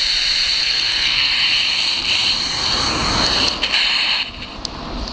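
Loud, steady radio static hiss from an FM CB radio receiving a weak, distant transmission, cutting off suddenly about four and a half seconds in. The signal is barely above the noise: 'pretty lousy' reception at about a mile and a half.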